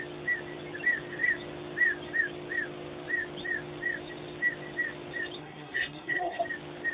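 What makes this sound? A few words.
animal calls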